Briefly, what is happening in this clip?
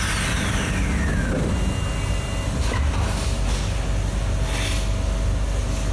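Inside an SMRT C151A train carriage.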